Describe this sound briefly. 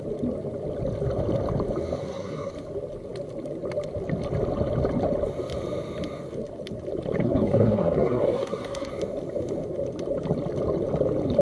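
Muffled underwater rumble picked up through a camera's waterproof housing.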